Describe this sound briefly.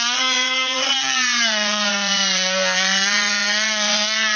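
HART 20V cordless oscillating multi-tool fitted with its stock blade, plunge-cutting a wooden board: a loud, steady motor hum whose pitch sags under load and lifts briefly a few times as the load eases.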